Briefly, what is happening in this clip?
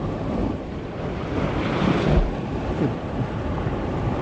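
Surf washing over and around shoreline rocks, with wind buffeting the microphone.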